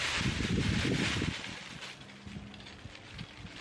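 A thin plastic bag rustling and crinkling as a gloved hand rummages through it. The rustling is loudest for the first second and a half, then drops to quieter, scattered rustles.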